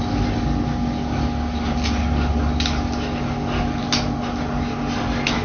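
A knife cutting and peeling the leaf sheaths of a terubuk (edible sugarcane flower) stalk: a few short, crisp snaps about a second apart, over a steady low hum.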